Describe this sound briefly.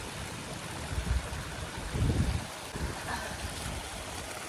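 Running water of a mountain stream making a steady rush.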